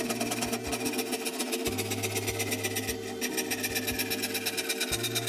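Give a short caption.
Hand saw cutting through a wooden board clamped in a bench vise.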